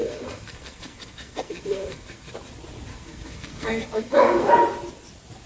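A dog panting softly, with quiet human talk about three and a half seconds in.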